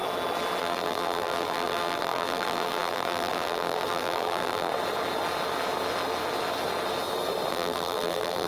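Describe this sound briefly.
Drone's propellers and electric motors running right beside the microphone while it hovers: a loud, steady whir with a high motor whine running through it.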